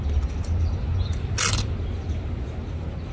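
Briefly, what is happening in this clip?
Old upholstery fastenings being pulled from an antique chair frame with pliers: three short sharp snaps.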